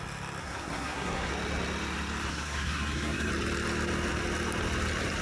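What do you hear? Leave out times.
A small vehicle's engine running on the move under a haze of road noise.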